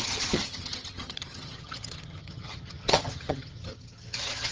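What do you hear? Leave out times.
Plastic candy wrappers and cardboard Peeps boxes rustling and crinkling as a gloved hand rummages through them.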